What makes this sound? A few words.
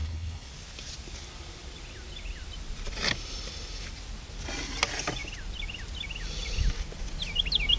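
bird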